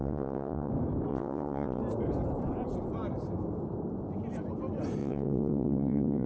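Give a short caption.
Fighter jet, a Hellenic Air Force F-4 Phantom, making a low-level pass through a valley.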